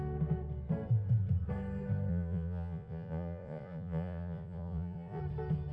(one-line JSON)
{"title": "Forgetful Busker, Bethesda Fountain, Central Park, New York, USA - Busker", "date": "2019-06-24 11:18:00", "description": "At The Bethesda Fountain while we munch our lunch this busker seems oblivious that his microphone is unplugged. The crowd don't mind and help him out.\nMixPre 3 with 2 x Beyer Lavaliers.", "latitude": "40.77", "longitude": "-73.97", "altitude": "23", "timezone": "America/New_York"}